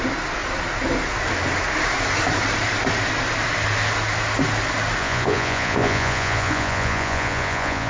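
Chopped fenugreek leaves sizzling as they fry in hot oil in a pan, stirred with a wooden spoon. Between about three and six seconds in, the spoon knocks sharply against the pan four times.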